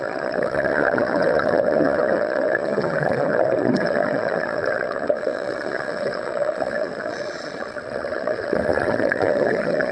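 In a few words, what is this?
scuba bubbles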